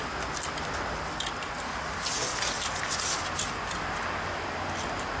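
Light, scattered metal clicks and scrapes as a snap ring is worked into its groove over the compressed low-reverse piston return spring inside an F4A42 transaxle case. The clicks bunch together about one and a half to three and a half seconds in.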